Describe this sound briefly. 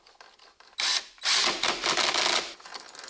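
Plastic rear wheel of a Honda HRN216 walk-behind mower being worked back onto its freshly greased axle and drive gear: scattered clicks.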